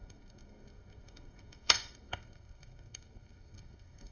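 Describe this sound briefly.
Scattered sharp clicks and pops over a faint low rumble.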